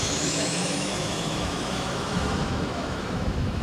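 Toyota Land Cruiser Prado SUV pulling away and driving off across a car park, its engine and tyres fading as it goes. A thin high whine rises steadily in pitch over the first two seconds.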